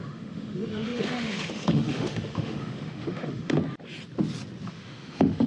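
Kayak paddles dipping and splashing in the water, several irregular strokes over a constant wash of water.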